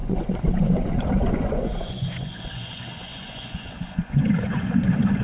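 Scuba diver breathing through a regulator underwater, with exhaled bubbles, recorded through a GoPro's underwater housing: an uneven low rumble that swells with each breath.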